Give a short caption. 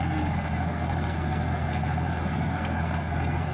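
Rice combine harvester running steadily while its unloading auger discharges paddy grain: a constant low engine hum.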